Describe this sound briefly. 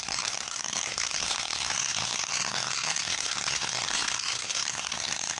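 Ground fountain firework spraying sparks.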